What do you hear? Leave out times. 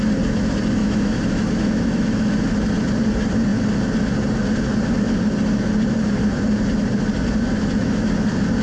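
Light aircraft's engine and propeller droning steadily in flight, a constant low hum that does not change.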